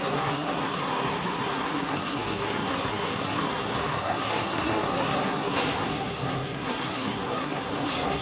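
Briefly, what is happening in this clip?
Diesel engine of a Plasser & Theurer track maintenance machine running steadily under load, a constant mechanical drone.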